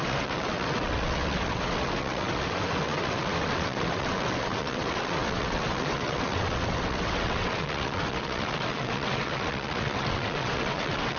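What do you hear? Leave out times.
Shallow rocky mountain stream rushing over boulders and stones: a steady hiss of running water. Irregular low rumbles come and go underneath.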